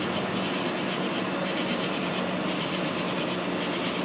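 Night insects calling in pulsing bursts about once a second, over a steady low hum.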